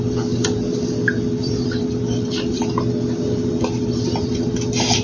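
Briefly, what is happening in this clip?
Metal spoon digging and scraping in a plastic tub of cornstarch: scattered small clicks and taps.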